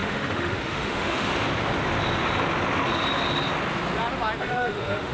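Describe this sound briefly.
Road traffic noise: a steady rush of passing vehicles.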